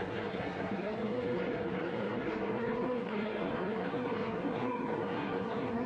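Engine of an army half-track running steadily as it drives along railroad flatcars.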